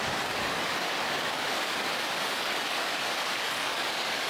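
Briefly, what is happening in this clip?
Small ocean waves breaking and surf washing up over a flat sandy beach, a steady hiss of foam and water.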